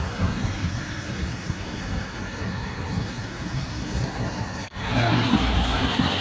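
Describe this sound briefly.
Wind rushing over the microphone with road traffic passing.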